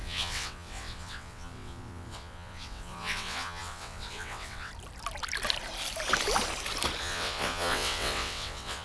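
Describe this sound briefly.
Lake water lapping and sloshing right at a camera held at the surface, over a steady low rumble.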